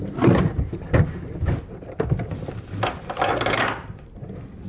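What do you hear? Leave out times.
Handling noise of braided fuel lines being lifted and moved over a bare metal car floor: a few knocks and rubs.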